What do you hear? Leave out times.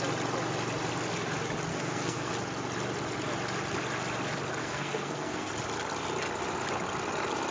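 Steady rush of water and wind around a boat under way.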